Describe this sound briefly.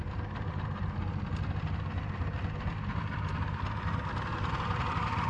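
Outboard motor of a small fishing boat running steadily.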